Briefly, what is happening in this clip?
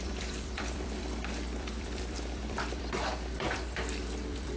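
Beef and broccoli stir-frying in a nonstick pan, sizzling steadily while a wooden spatula stirs and scrapes through it. Sharp knocks of the spatula against the pan come at irregular intervals.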